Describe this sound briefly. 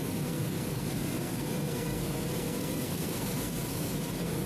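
Steady jet engine and airflow noise of a Boeing 737 airliner heard inside the passenger cabin, with a faint constant whine running through it.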